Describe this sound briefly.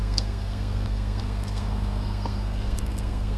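A steady low hum, with a few faint computer mouse clicks.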